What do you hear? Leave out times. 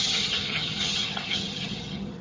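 Plastic flying disc spinning on a still fingertip in a rim delay, the inside of the rim rubbing on the fingernail with a dry hiss that fades as the spin dies away. The disc is pivoting around the finger rather than holding still.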